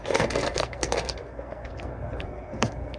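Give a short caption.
A person chewing HARIBO Sour Bats gummy candy.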